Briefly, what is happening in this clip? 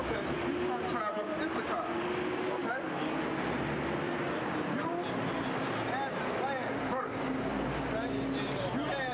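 Indistinct voices talking on a city sidewalk over road traffic noise.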